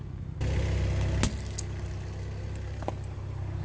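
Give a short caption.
A car engine runs steadily at low revs while the car's tyre rolls slowly over objects and crushes them: a series of cracks, crunches and scrapes.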